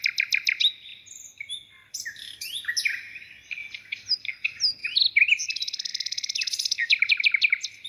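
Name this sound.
songbird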